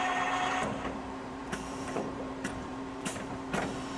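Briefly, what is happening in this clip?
Automatic bar loader on a CNC lathe feeding stock.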